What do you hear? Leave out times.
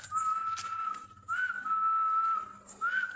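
A person whistling three long, level notes, each starting with a short upward slide, to call street dogs to their food.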